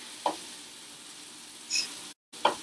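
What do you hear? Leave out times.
Sliced mushrooms sizzling in oil in a frying pan as they give up their water, with scattered small pops and clicks.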